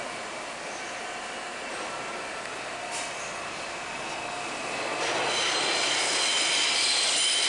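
New York City subway train running through the station tunnel with a steady rumble of wheels on rails. About five seconds in it grows louder, and a high metallic squeal of steel wheels on the rails joins it.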